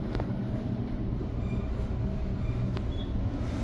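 Elevator car travelling upward, heard from inside the car: a steady low rumble and hum, with a faint click early on and another near the end.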